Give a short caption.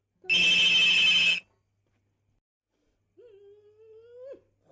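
Four short two-tone keypad beeps of a mobile phone being dialled.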